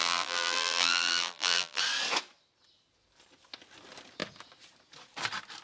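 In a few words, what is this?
power tool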